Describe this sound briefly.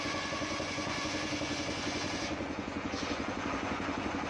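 Engine-driven circular table saw running steadily while ripping waru-wood planks lengthwise.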